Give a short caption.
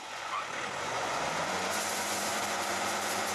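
Yanmar AE447 combine harvester's diesel engine running under load as the machine cuts standing grain.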